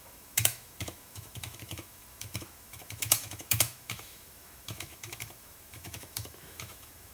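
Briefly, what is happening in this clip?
Typing on a computer keyboard: irregular keystrokes in short runs with pauses between, a few keys struck harder than the rest.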